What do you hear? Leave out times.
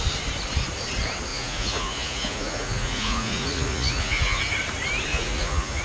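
Outdoor bird chorus.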